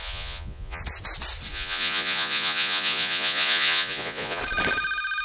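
Abrasive sanding sound of jewellery work: a loud rasp, steady for about two seconds, then in quick strokes about six a second. Near the end a telephone starts ringing.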